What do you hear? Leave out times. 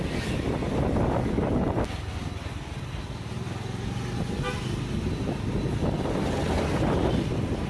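A two-wheeler's engine running steadily as it rides along a street.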